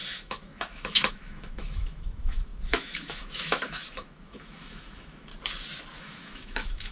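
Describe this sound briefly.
Metal spoons clinking and scraping on steel plates during a meal of rice and curry, in short irregular clicks and scrapes.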